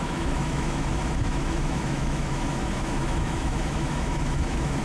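Sonofresco 1 kg fluid-bed coffee roaster running: the steady rush and hum of its hot-air blower and gas burner, with no cracking heard, in the stall between first and second crack.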